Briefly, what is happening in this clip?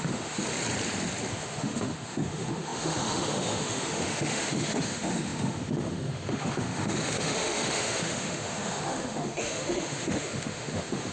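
Small lake waves lapping on a pebble shore, with wind buffeting the microphone.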